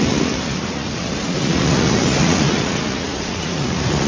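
Swimming pool water sloshing in waves and splashing over the pool's edge, set in motion by an earthquake: a steady rushing noise.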